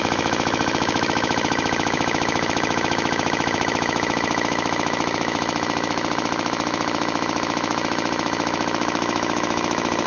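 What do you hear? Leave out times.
Enfield MK1 HO100 1135 cc horizontally opposed twin-cylinder air-cooled diesel stationary engine running steadily.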